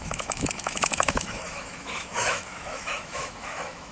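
Two pit bull–type dogs play-fighting, making short huffing and growling dog noises. A rapid flurry of short sharp sounds comes about a second in, then a few separate short noises.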